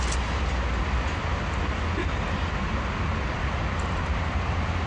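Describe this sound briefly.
Steady rumble of road traffic, with a few faint short clicks scattered through it.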